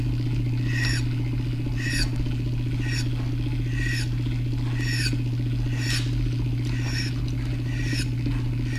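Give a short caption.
Rod-turning motor running with a steady hum.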